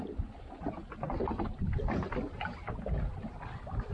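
Water slapping irregularly against the hull of a small open boat drifting at sea, with wind rumbling on the microphone.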